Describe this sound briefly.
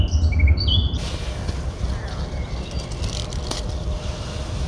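Outdoor ambience.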